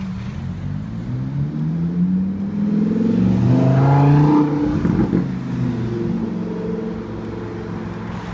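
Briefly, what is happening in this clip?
Supercar engines accelerating over a steady low traffic drone.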